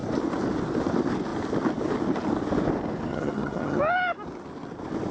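Sled sliding fast down a packed snow trail: a steady scraping hiss of the runners over the snow, with wind on the microphone. About four seconds in comes one short, high yelp that rises and falls.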